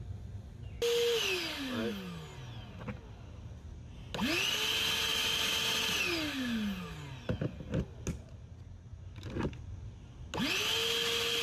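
Ridgid 18V cordless 9-gallon wet/dry shop vac motor switched on and off three times. It runs briefly about half a second in and winds down. It spins up again about three and a half seconds in, holds a steady whine for a couple of seconds, then coasts down with a falling whine. It spins up a third time near the end. Between the runs come a few sharp plastic clicks as a battery is taken out and put into the other side's battery port.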